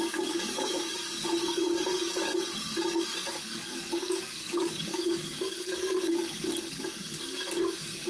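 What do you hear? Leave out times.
Bathroom tap running steadily into a sink, turned on suddenly, with irregular splashing as water is scooped onto the face to rinse it after a wet shave.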